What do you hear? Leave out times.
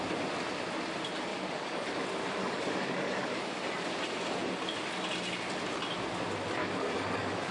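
Demolition excavators with hydraulic crusher jaws, a Liebherr 954 among them, breaking up reinforced concrete: a steady din of crunching concrete, clanking steel and falling rubble.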